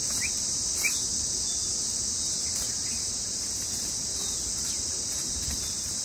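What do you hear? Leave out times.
Steady, high-pitched drone of insects.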